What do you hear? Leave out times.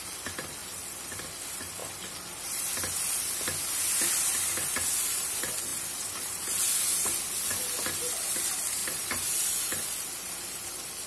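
Chicken pieces frying with onion and garlic in oil in a wok, sizzling, while a wooden spatula stirs and scrapes them around the pan.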